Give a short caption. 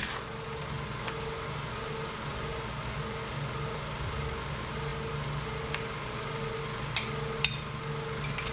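Metal ladle clinking against a metal wok now and then as a sauce is stirred, over a steady hum.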